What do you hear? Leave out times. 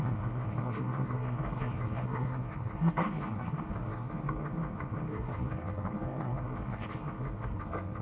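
Inside a semi-truck's cab at highway speed: the diesel engine drones steadily under road and wind noise.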